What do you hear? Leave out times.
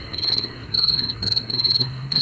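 Insect, like a field cricket, chirping steadily.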